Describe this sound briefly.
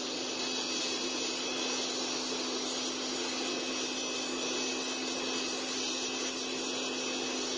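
Homemade gas-cylinder forge running: a steady rushing noise with a constant low hum.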